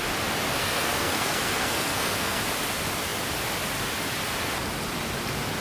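Strong hurricane wind rushing steadily through the trees as one continuous noise, with a brief low buffet of wind on the microphone near the end.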